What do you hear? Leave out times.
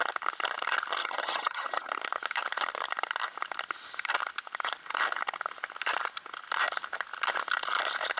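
Ice skate blades scraping over the ice as a skater strokes along: a continuous scraping hiss broken by many short crackles.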